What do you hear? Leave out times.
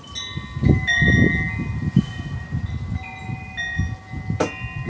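A blade chopping into a forest red gum branch being shaped into a didgeridoo.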